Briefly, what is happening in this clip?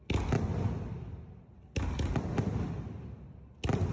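Mortar-fired salute shells going off in a barrage: sharp bangs one after another, each echoing away.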